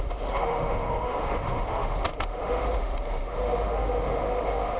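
A BMX bike's tyres rolling on asphalt, a steady road-and-rattle noise with a constant low rumble, heard from a camera mounted on the bike. Two sharp knocks come a little over two seconds in, as from a bump in the road.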